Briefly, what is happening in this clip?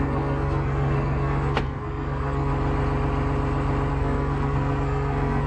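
Bulldozer's diesel engine idling steadily, heard from inside the cab, just cranked after sitting unused for a couple of weeks.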